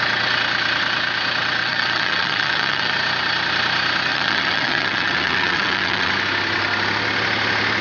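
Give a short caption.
Massey Ferguson 245 DI tractor's three-cylinder diesel engine running steadily, heard from the driver's seat.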